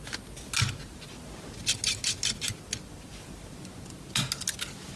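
Small clicks and taps of a partly disassembled Sony A7M3 camera body being handled and taken apart, with two sharper clicks, just under a second in and after about four seconds.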